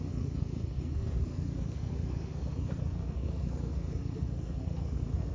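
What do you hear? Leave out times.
Boiling grey mud pools at a hot spring bubbling, heard as a steady low rumble with a few faint pops.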